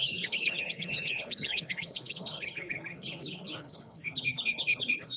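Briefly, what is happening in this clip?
Caged nightingales singing: varied phrases of whistles and chirps.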